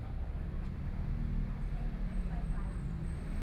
Zhonghua Rd., Hualien City - walking on the Road
walking on the Road, Various shops voices, Tourists, Traffic Sound
Hualien County, Taiwan, 28 August 2014, 20:04